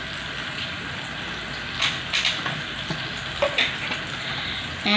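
Pan of pork leg braising in soy sauce and vinegar, sizzling steadily on a gas stove, with a few light clicks about two and nearly four seconds in.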